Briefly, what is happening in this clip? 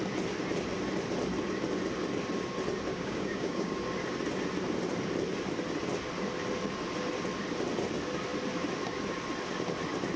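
Kintetsu electric train running at speed, heard from inside the front car: a steady rumble of wheels on rail with a few clicks as the wheels cross rail joints.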